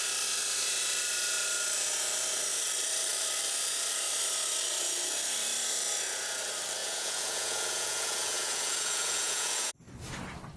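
Yamasu YMS-355-1 2400 W abrasive cut-off saw grinding through a square steel tube: a steady, high-pitched hiss and whine from the 355 mm cutting disc biting the metal. It cuts off abruptly near the end.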